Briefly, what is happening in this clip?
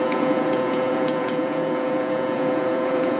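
Electric stand mixer running steadily with a strong motor hum, beating cake batter, with scattered light clicks.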